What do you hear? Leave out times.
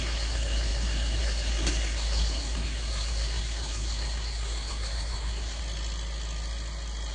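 Volvo BM 2250 tractor's diesel engine running.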